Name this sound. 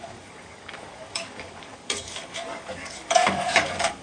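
cooking pot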